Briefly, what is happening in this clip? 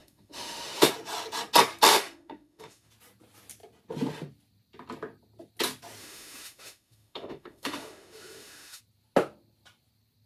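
Workshop handling noise at double speed: clusters of knocks, clicks and rattles as a cordless drill/driver is handled inside a wooden drawer box, four bursts with quiet gaps between.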